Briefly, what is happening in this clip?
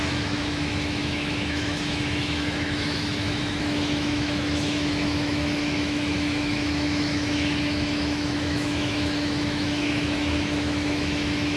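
A 1988 Aschersleben guideway grinding machine running, its grinding head working on a workpiece: a steady machine hum with one constant tone, under an uneven grinding hiss.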